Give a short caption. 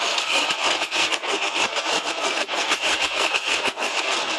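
Nashik dhol troupe drumming in procession: many large barrel drums beaten together in a loud, dense, unbroken stream of fast strokes.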